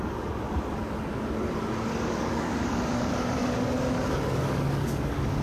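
A motor vehicle engine running steadily, its low engine tone growing louder in the second half.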